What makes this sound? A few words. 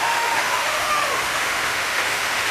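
audience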